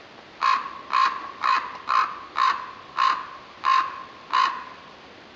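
Common raven calling: eight short, harsh croaking calls in a steady series, about two a second.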